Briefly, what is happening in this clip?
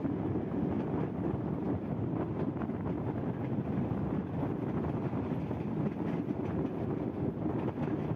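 Sri Lanka Railways T1 rail car running steadily along the track, a continuous rumble of the moving railcar heard from its open window.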